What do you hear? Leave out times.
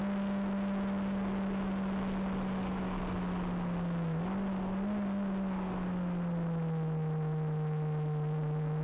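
Acura RSX Type-S's K20A2 four-cylinder engine heard loud from inside the cabin, pulling hard at high revs on track. Its note holds steady.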